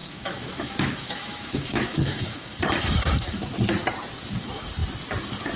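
Silver coins in clear plastic sleeves being picked up, shuffled and set down on a wooden table: irregular light clicks and taps with plastic crinkling.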